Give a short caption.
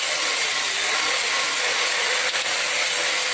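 Handheld angle grinders with cutting discs running through thin bamboo strips: a steady, unbroken hissing grind with a faint motor whine underneath.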